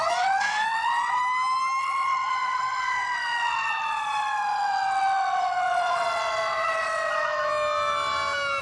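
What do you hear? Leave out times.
Fire truck sirens wailing together as several trucks pass in a slow procession, their pitches overlapping.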